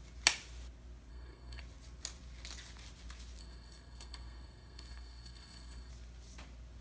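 Rubber sterile gloves being pulled on: a sharp snap of the glove about half a second in, then scattered light crinkles and ticks of glove and paper wrapper being handled.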